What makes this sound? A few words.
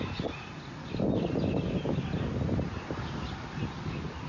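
birds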